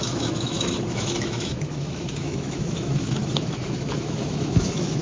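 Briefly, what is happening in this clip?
Steady low rumble with scattered light rattles and clicks, from wheeled furniture rolling across a hard floor.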